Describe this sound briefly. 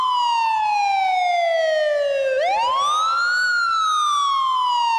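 A loud siren wailing in a steady cycle. Each cycle rises quickly in pitch.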